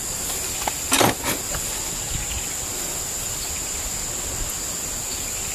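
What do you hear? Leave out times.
Cordless drill running in short bursts.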